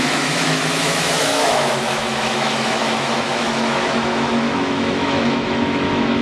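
Two front-engine dragsters launching side by side and running at full throttle down a drag strip: a loud, dense engine blare that thins a little in its highest tones as the cars pull away down the track.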